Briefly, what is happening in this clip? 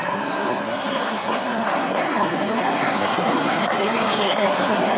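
Twin WAG-9 electric locomotives rolling slowly along the track: a steady rumble of wheels on rail that grows gradually louder.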